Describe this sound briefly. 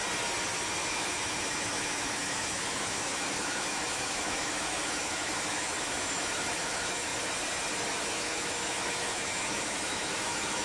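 Handheld circular saw cutting through a PVC-coated panel along a clamped guide rail, running at a steady pitch.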